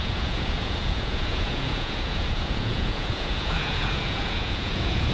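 Steady rush of wind buffeting the camera microphone on a motorcycle riding at motorway speed, mixed with road and engine noise from a Honda CBR 600 F.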